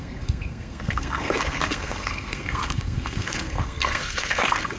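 Water splashing and sloshing in irregular short bursts, with wind rumbling on the microphone.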